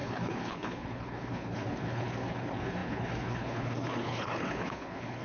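A white plastic electric alarm clock case being handled close to the microphone: a few short knocks and rubbing sounds, over a steady low hum.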